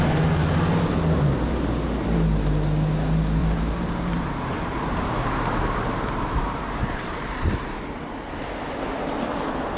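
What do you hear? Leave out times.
Road traffic driving past close by.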